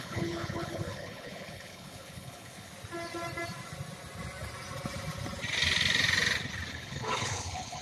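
Road traffic with a vehicle horn held for about two seconds, then sounded again briefly about three seconds in. A loud, short hiss comes about two-thirds of the way through.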